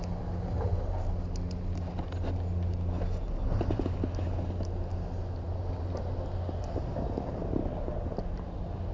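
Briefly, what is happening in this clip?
Snowboard running over packed snow: a steady scraping rumble from the board's base and edges.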